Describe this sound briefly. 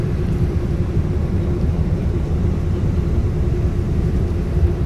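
Airport apron machinery: a steady low rumble with a constant hum, as from parked airliners' auxiliary power units and ground-service vehicles, holding level throughout.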